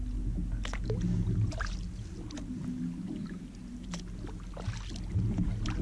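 Kayak paddling: a double-bladed paddle dipping and splashing, with water dripping off the blades, over a steady low rumble of water and wind against the kayak.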